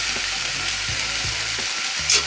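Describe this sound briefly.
Beef liver strips sizzling in hot oil in a nonstick frying pan while being stirred with a silicone spatula.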